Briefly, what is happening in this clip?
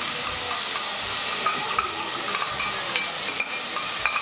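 Wet ground onion-tomato masala paste sizzling steadily in hot oil in a pressure cooker as it is stirred, with a metal spoon ticking against the pot now and then.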